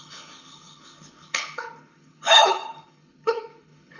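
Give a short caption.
A woman sipping liquid off a spoon with faint slurping.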